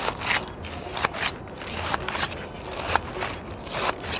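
Knife cutting through crisp lettuce leaves: a run of short crunching cuts, about three a second, unevenly spaced.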